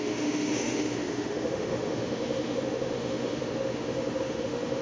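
Work Sharp Ken Onion Edition sharpener with Blade Grinding Attachment running, a coarse 120-grit belt grinding down the steel spine of a paring knife with a gritty hiss for about the first second and a half. Then the knife comes off and the belt runs on unloaded with a steady motor hum.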